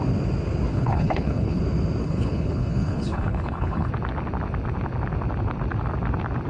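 Steady low rush of a camp stove burner under a pot, with a few light clinks in the first second and a half; a little over three seconds in it gives way to dense crackling bubbles of pasta water at the boil.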